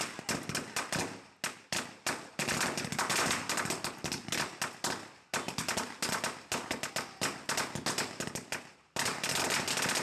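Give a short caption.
A 1000-wala string of firecrackers going off: a long, rapid, unbroken crackle of small bangs, with a few brief lulls.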